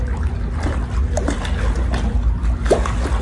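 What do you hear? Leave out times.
Pool water splashing and lapping around a person exercising in it: a steady patter of small splashes over a low steady hum.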